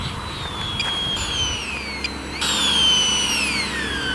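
Electric ducted fan of an RC Harrier jet model whining high, its pitch falling steadily as the plane comes in to land.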